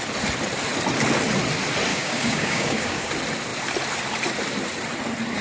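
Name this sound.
ocean waves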